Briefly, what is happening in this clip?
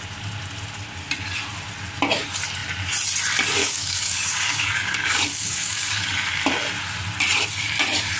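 Sauerkraut and rice cake slices stir-frying in a hot wok: a steady sizzle as the food is stirred and tossed.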